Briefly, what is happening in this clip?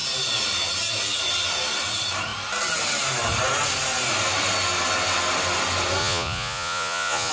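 Cordless angle grinder with a cutting disc grinding down steel bolts stuck in a school bus floor: a steady high whine with metal-on-metal grinding.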